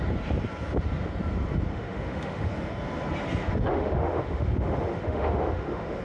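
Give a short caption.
Boeing 767 jet engines at taxi power: a steady low rumble with a faint whine. Uneven gusts of wind buffet the microphone.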